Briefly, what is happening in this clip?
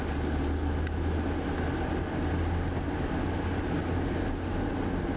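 Car engine and tyre noise heard from inside the cabin while driving.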